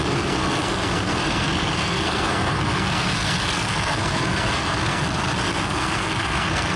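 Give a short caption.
Aerojet Rocketdyne RS-25 liquid-hydrogen/liquid-oxygen rocket engine firing on a test stand: a loud, steady roar that does not let up.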